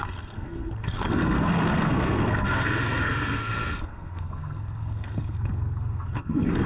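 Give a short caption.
A scuba diver breathing through a regulator underwater.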